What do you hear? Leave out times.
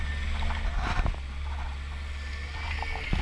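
Off-road vehicle driving slowly over a rocky dirt trail.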